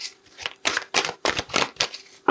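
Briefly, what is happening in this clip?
A deck of tarot cards shuffled by hand.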